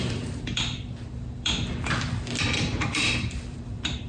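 Torque wrench ratcheting on a connecting-rod cap bolt while it is tightened to its first-stage 18 lb-ft, giving a few sharp, irregular metal clicks, the loudest a little past three seconds in.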